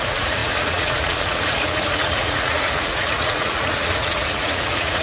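Capitaine fish pieces frying in oil and lime juice in a frying pan: a steady sizzle with fine crackles.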